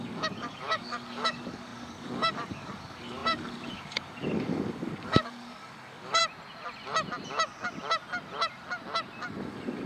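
A flock of geese honking: many short calls, some overlapping, coming at irregular intervals.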